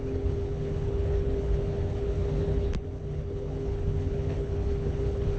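Steady engine-room machinery hum: a low rumble carrying one constant steady tone. A single sharp click comes about two and a half seconds in.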